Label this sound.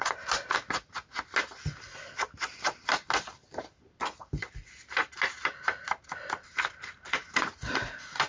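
ink blending tool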